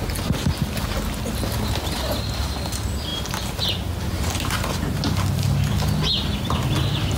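Sheepadoodle puppies playing and scuffling: light patter and tapping of paws and claws, two sharp knocks about half a second in, and a few faint short high squeaks, over a faint low hum.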